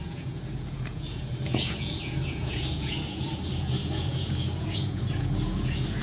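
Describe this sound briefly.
Hands working soft wheat dough into small balls and rolling them in dry flour, a faint soft rubbing and patting, over a steady low hum.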